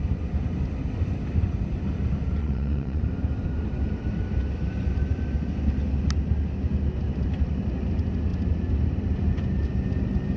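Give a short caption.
Bombardier CRJ-900 heard from inside the cabin during its takeoff roll: the two rear-mounted GE CF34 turbofans run at takeoff power with a steady low rumble, and their whine climbs slowly in pitch as the jet accelerates down the runway.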